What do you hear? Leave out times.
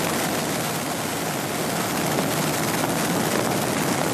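Cabin noise of a Cessna light plane in flight: the steady drone of its engine and propeller, mixed with wind noise.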